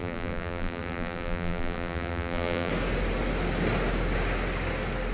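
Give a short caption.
Ambient meditation sound piece.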